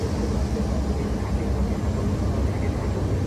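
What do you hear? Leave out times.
Cessna 208 Grand Caravan's single PT6A turboprop engine and propeller running steadily, heard inside the cockpit on final approach to land, with a faint high whine over the low drone.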